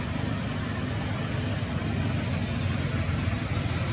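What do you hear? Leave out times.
Steady low rumble with a hiss, like distant motor traffic or an engine running.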